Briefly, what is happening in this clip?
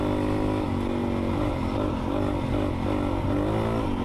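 Dirt bike engine running as the bike rides along a dirt track, with a low rumble of wind over the microphone.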